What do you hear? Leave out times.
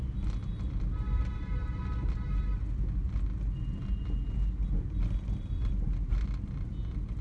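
Steady low rumble of road and wind noise from a moving vehicle in traffic.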